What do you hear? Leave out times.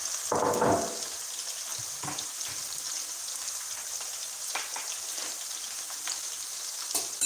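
Sliced onions sizzling in hot vegetable oil in an aluminium pot: a loud, even hiss that slowly softens as they fry. They are stirred with a wooden spatula, with a few short knocks now and then.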